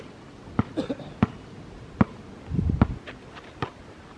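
Basketball dribbled on a hard outdoor court: about eight sharp bounces, a little under one a second. There is a brief low rumble about three seconds in.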